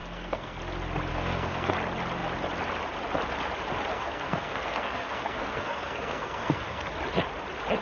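Running water of a stream rushing steadily, with a few faint ticks scattered through it. A low hum fades out about two and a half seconds in.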